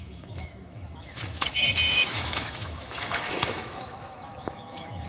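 Wet mud squelching and vegetation rustling as bare hands grab a catfish in shallow mud, with scattered clicks and scuffles. There is a brief high chirp about one and a half seconds in.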